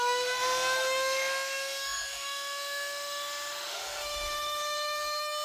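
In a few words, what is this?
power tool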